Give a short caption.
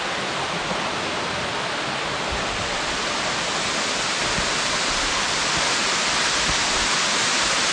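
Dimossari waterfall, a tall single cascade pouring down a rock gorge.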